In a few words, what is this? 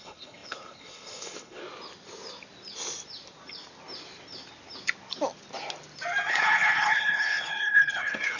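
rooster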